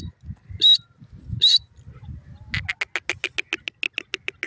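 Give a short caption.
Grey francolin calling.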